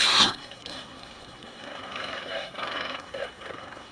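A brief loud rush of noise just after the start, then an animal's repeated honking calls, pulsing for about a second and a half in the second half.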